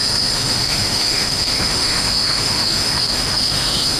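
Steady high-pitched chorus of night insects, with faint scattered ticks and rustles beneath it.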